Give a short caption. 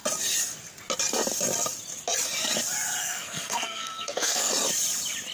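Metal spatula stirring and scraping a dry, crumbly ragi flour mixture in an aluminium kadai, with irregular scrapes and clanks against the pan.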